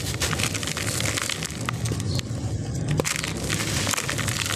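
A packed chunk of dry red sand crushed and crumbled by hand: a dense run of gritty crunches and crackles as it breaks apart into loose sand, over a steady low hum.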